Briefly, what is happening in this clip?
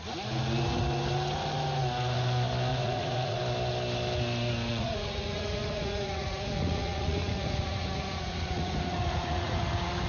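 Radio-controlled model boat's motor running close up under throttle, its pitch stepping up and down as the speed changes, with brief dips. Water hisses past the hull.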